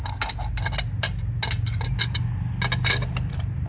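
Irregular light clicks and scrapes of a wire being worked through an aluminum service weatherhead. Under them runs a steady low rumble, with crickets chirring steadily in the background.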